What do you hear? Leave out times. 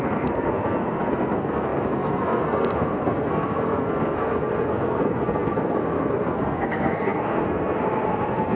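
Go-kart running on a track, heard from onboard: a loud, steady rush of motor and wind noise, with the motor's pitch slowly rising and falling as the kart speeds up and slows for corners.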